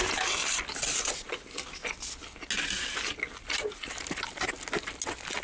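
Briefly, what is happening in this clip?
Eating sounds: chewing grilled skewered meat.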